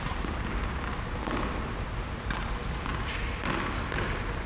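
A handful of sharp knocks from a tennis ball, bouncing on the hard court and struck by a racket, spaced irregularly over a steady low hum in an indoor tennis hall.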